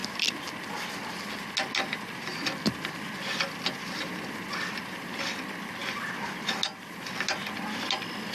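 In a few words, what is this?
ratchet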